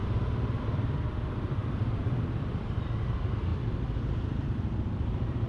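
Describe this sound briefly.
Motorcycle engine running at low speed in slow stop-and-go traffic, a steady low drone, with the engines of surrounding scooters and cars around it. A few brief high squeaks come through now and then.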